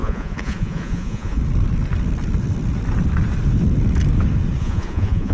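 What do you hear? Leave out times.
Mountain bike descending a dirt singletrack at speed: wind buffeting the microphone and tyres rumbling over the packed dirt, with scattered short clicks and rattles.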